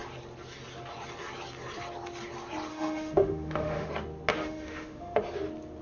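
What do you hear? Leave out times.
Wooden spatula stirring and scraping a bubbling butter and hot pepper paste sauce around a nonstick frying pan, the sauce sizzling.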